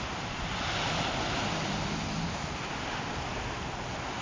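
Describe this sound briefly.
Surf washing up on the beach, with wind buffeting the microphone.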